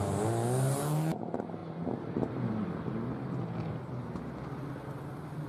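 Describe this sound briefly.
Subaru Impreza WRX STI rally car's turbocharged flat-four boxer engine revving hard under acceleration. Its pitch climbs and drops back again and again at the gear changes.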